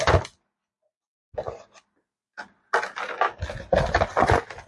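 Cardboard box and plastic packaging being handled and pulled apart: rustling and scraping in short irregular bursts, with a pause of about a second near the start and busier handling in the second half.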